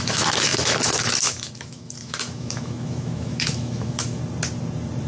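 Plastic snack bag crinkling loudly as it is pulled open by hand, then a few scattered light crinkles as the open bag is handled.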